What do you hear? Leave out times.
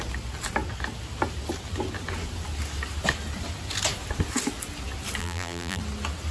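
Light, scattered clicks and knocks of cooking work, utensils against pots and bowls, over a steady low rumble.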